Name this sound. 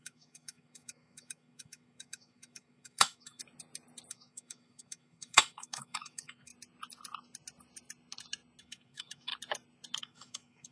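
pocket watch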